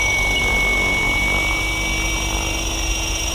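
Align T-Rex 760X electric RC helicopter lifting off into a hover: a steady high-pitched motor and drivetrain whine over the rotor noise, with wind rumbling on the microphone.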